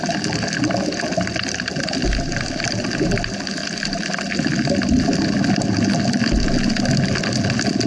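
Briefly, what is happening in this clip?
Underwater coral reef soundscape: a constant dense crackle of tiny clicks, the sound typical of snapping shrimp, over a low rumble of moving water.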